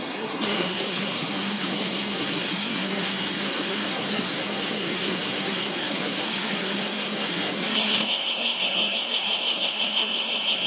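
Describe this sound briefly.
A steady rushing noise.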